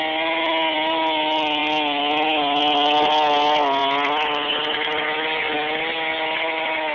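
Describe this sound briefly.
A motor running steadily.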